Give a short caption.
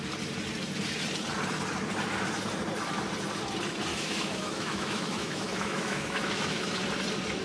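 A 4x4's engine running steadily as the vehicle drives a rutted mud track, heard from inside the cabin, with knocks and rattles from the bumpy ground over the engine drone.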